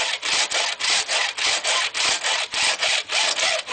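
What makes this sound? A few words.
hacksaw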